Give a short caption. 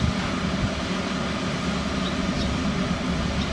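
Steady low background rumble.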